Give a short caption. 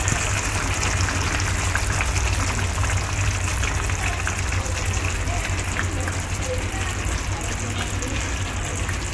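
Coconut-milk curry with smoked catfish simmering in a pan, a steady bubbling hiss over a low hum.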